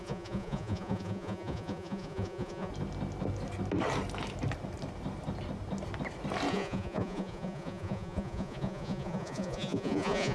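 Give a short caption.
A wooden spoon stirring and scraping thick caramel in a metal frying pan, with several sharp knocks of the spoon against the pan.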